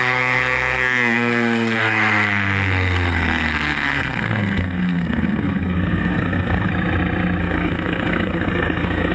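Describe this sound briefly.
Dual-sport motorcycle engine running while being ridden. Its pitch falls and rises with the throttle and gear changes.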